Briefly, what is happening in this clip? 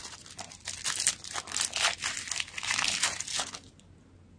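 A small lollipop's wrapper being crinkled and torn off by hand.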